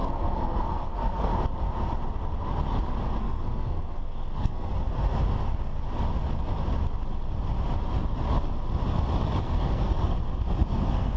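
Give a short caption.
A BMW F10 5 Series sedan driven hard on a race track, heard from inside the cabin: steady engine, tyre and wind rumble, with the engine note rising in pitch several times as it accelerates.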